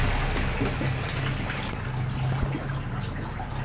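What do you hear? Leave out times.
Water pouring and trickling into an aquarium from the filter's return outlets, over a steady low hum.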